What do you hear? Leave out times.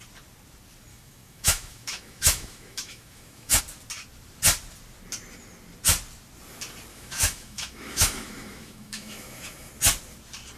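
Ferrocerium rod scraped by the freshly filed spark edge on a Swiss Army knife.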